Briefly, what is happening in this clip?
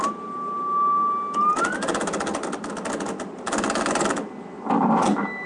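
Audio from an AN/WRR-3A Navy tube receiving set: a steady heterodyne whistle that slides down to a low pitch and back up, as when tuning across a carrier, with bursts of rapid clicking noise and a brief higher steady tone later.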